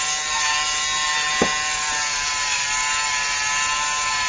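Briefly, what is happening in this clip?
Battery-powered Torras lint remover (fabric shaver) running with a steady whirring hum, its pitch wavering slightly as it is worked over a bobbly coat, shaving off the pilling.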